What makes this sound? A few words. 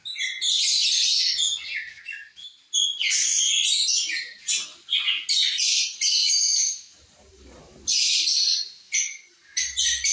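lovebird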